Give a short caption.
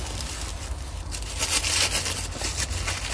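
Paper wrapping rustling and crinkling as it is worked off a potted cactus by hand, with sharp crackles.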